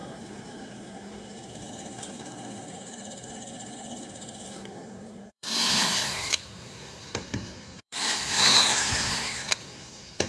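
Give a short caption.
A drill press running steadily while its bit bores into a soft wooden lure body, with a few light clicks.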